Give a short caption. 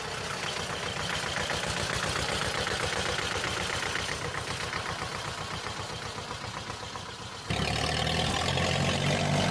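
A tractor's diesel engine running at idle with an even, pulsing beat.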